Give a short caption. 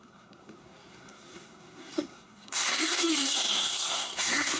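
Electric blade coffee grinder used for spices, run in pulses to grind whole fennel seed, anise seed, black peppercorns and chili flakes.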